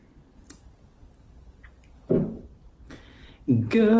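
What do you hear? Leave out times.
A man's throat noises, coughing and clearing his throat.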